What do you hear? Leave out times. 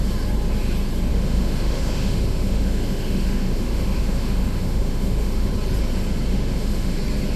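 Steady airport-ramp noise heard from inside a vehicle cab: a constant deep rumble with an even hiss above it, holding level throughout, with no distinct events.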